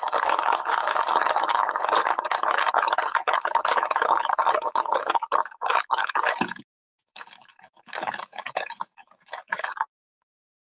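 Wooden beads rolling and rattling around a paper bowl as it is swirled to coat them in wet paint: a steady rolling noise for about seven seconds, then a few shorter swirls that stop a little before the end.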